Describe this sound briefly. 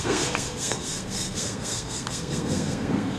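Wooden rolling pin rolling stuffed paratha dough across a round stone board: repeated rubbing strokes.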